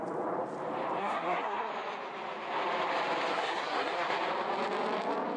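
Jet noise from US Marine Corps F/A-18C/D Hornets, twin-turbofan fighters, passing low overhead on arrival, with slowly sweeping bands of tone. It gets louder about two and a half seconds in, as a Hornet comes over on landing approach with its gear down.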